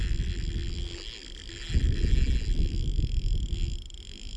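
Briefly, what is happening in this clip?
A spinning reel being cranked to retrieve a lure, its rotor and gears giving a fine, fast-ticking high whir that stops briefly and starts again. Gusts of wind buffet the microphone in uneven low rumbles throughout.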